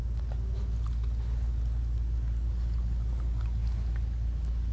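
A steady low rumble with a few faint ticks over it.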